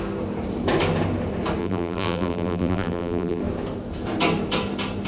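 Traction elevator running with its doors shut: a steady low hum with irregular clicks and rattles, several close together near the end.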